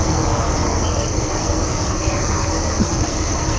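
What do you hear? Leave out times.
Steady, high-pitched insect chorus, with a few faint short bird chirps over it.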